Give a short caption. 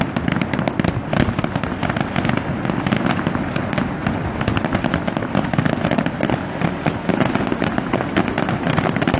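Aerial fireworks display.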